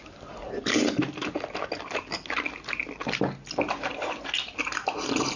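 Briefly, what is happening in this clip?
Close-miked drinking and eating of bubble tea: slurps and gulps of milk tea from the cup and wet chewing of tapioca pearls.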